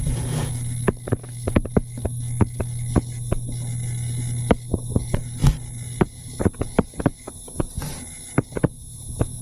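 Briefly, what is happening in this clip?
Stylus tapping and scratching on a tablet screen while writing: a quick, irregular series of small clicks.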